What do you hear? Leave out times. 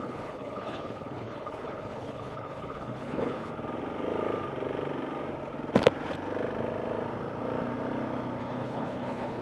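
Dirt bike engine running under way.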